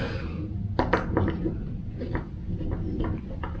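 Hand screwdriver driving a screw into a pre-drilled wooden batten, with scattered sharp clicks and creaks as the screw turns.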